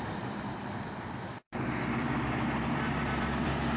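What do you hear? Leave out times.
Heavy diesel trucks passing close by on a highway: engines droning with tyre and road noise.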